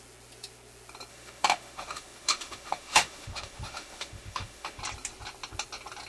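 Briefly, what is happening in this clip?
Irregular clicks, clinks and knocks of an Electrohome 652 record player's turntable parts being handled as the platter is lowered back onto its spindle during reassembly.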